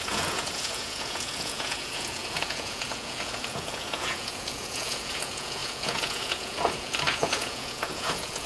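Mashed rui fish roe frying in oil in a nonstick pan, a steady crackling sizzle, with short scrapes and taps of a wooden spatula stirring it, more of them near the end.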